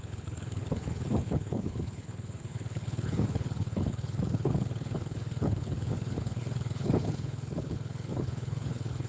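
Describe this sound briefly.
Motorcycle engines running steadily on an unpaved dirt road, with irregular low thumps over the engine hum.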